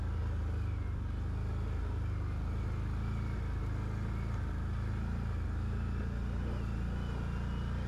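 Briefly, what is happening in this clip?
ATV engine running steadily while riding, a deep, even rumble with no revving or stops.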